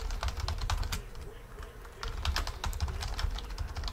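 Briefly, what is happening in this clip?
Typing on a computer keyboard: runs of rapid keystrokes broken by short pauses.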